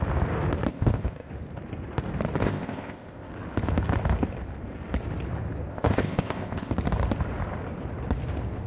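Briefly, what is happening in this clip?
Aerial fireworks display: shells bursting again and again with deep booms and crackling, sometimes several close together.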